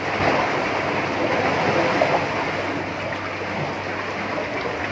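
Sea water washing steadily, an even rushing noise with no breaks.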